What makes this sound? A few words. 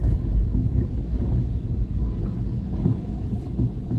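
road traffic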